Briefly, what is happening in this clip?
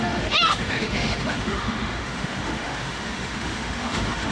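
A passenger van's engine idling steadily, with snatches of conversation over it.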